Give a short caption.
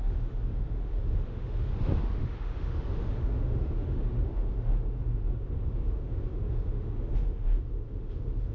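Bicycle riding along a rough asphalt lane, heard from a GoPro mounted on it: a steady low rumble of wind on the microphone and tyres on the road, with a few short clicks.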